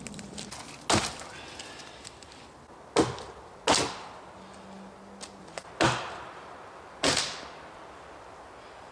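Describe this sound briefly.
Dry dead spruce wood being broken up for firewood.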